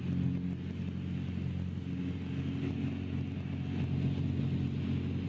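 Jabiru light aircraft's engine running steadily in flight, an even drone heard from inside the cockpit.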